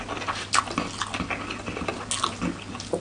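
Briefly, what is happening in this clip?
Close-miked eating of rice and curry by hand: wet chewing and lip-smacking with many small clicks, and fingers squishing and mixing rice on the plate.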